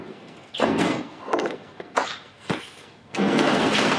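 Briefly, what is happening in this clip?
Aluminium boat hull scraping and grinding across a concrete floor as it is dragged in a series of heaves.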